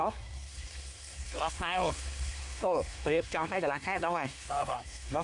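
A person talking in short repeated phrases with pauses between, over a steady low hum and a faint hiss.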